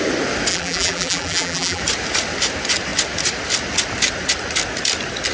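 CKG stainless steel sand scoop shaken to sift wet beach sand, with sharp rattles about four times a second starting about half a second in.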